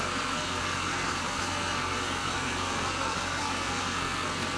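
A vehicle engine idling steadily: a low, even hum under a constant hiss.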